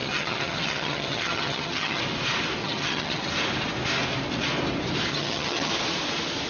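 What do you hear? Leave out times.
Continuous peanut-roasting machine line running: raw peanuts pour with a hiss into its stainless steel hopper.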